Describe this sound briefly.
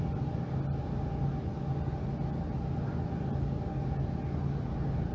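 Mercedes-Benz Citaro G articulated bus's OM457hLA straight-six diesel engine (Euro 2) running steadily. It is an even low drone with a fainter higher tone over it, with no change in speed.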